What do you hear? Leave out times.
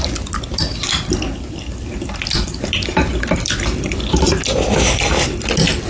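Forks and a spoon clicking and scraping against a serving tray and a glass bowl as the last of the sauce is scooped up, in many short irregular strokes.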